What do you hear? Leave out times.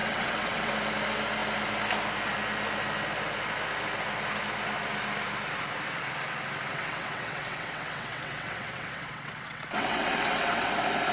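A motor vehicle engine running steadily.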